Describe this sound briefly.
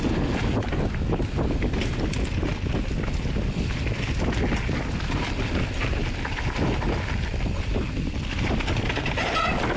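Mountain bike descending a dirt singletrack: wind buffeting the microphone over a steady rumble of tyres on the trail, with frequent short knocks and rattles from the bike over the rough ground.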